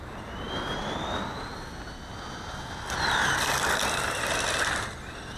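Small brushed electric motor and drivetrain of a 1/18-scale FS Racing 73901 RC short course truck whining as it accelerates, the whine rising in pitch twice. About three seconds in there is a louder two-second stretch of gritty tyre and drivetrain noise over concrete and gravel.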